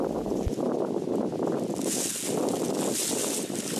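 Footsteps crunching and rustling through dry fallen leaves as a person walks away, in uneven patches.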